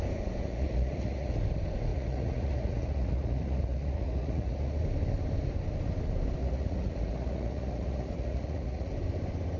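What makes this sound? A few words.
motorcycle engine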